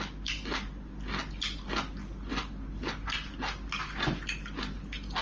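A person chewing a mouthful of stir-fried beef and farfalle pasta close to the microphone, in short irregular bites, about three a second.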